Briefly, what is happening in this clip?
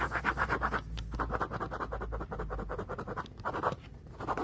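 Stylus tip scratching quickly back and forth across a tablet's glass screen while shading, like a pencil on paper, in runs of fast strokes broken by short pauses.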